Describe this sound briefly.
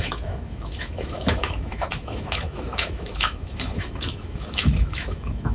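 Close-miked chewing and mouth smacking of someone eating rice and curry, with the squish of fingers mixing rice on a plate: many small clicks and a few louder smacks.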